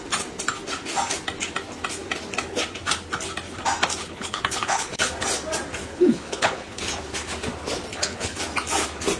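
Close-up eating sounds: irregular crunching and chewing of food, with small clinks of a spoon against a cup or dish.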